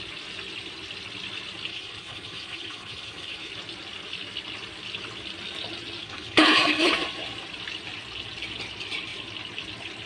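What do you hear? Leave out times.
Vegetables sizzling steadily in hot oil in an iron kadai.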